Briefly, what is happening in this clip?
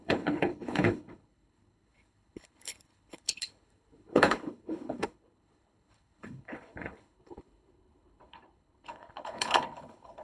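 Screwdriver clicking and scraping on the screws of a Yamaha TDM 850's plastic fairing panels as they are undone, with knocks and rattles as the panels are handled. Scattered sharp clicks and short runs of rapid clicking, with quiet gaps between.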